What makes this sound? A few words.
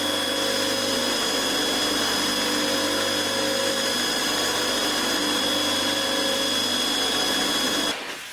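sanding block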